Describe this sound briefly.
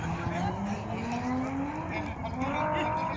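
A vehicle engine accelerating.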